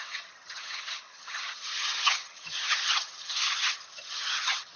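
Gloved hands kneading and squeezing a crumbly dough in a glass bowl: soft rustling, squishing swells that come about one every second, with a few faint taps.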